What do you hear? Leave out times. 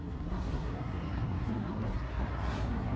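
Road vehicle noise: a steady low rumble.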